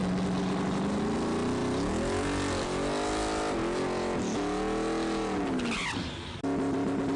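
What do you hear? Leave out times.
Single-turbo 408 LS V8 in a Camaro drag car, revving during a burnout at the starting line, with the rear tyres spinning. The engine note holds steady.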